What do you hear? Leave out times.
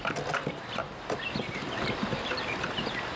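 Quail chicks peeping in many short high chirps, with scattered taps and rustling as they peck and scratch at the plastic trough feeder and the wood shavings.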